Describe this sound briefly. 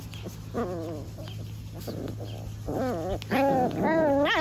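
Bolonka puppies yelping while they play-wrestle.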